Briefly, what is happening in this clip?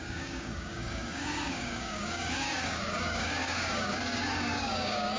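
GEPRC Cinelog35 FPV cinewhoop's motors and ducted propellers whining, the pitch wavering up and down with the throttle.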